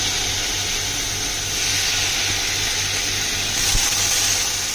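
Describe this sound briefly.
Raw chicken strips sizzling in hot oil in a stainless steel wok.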